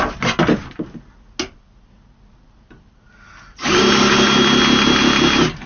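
A few short knocks from handling on the workbench, then after a pause a Ryobi cordless drill runs at one steady speed for about two seconds, starting and stopping abruptly near the end.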